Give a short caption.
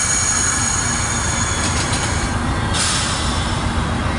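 Amtrak passenger train starting to move.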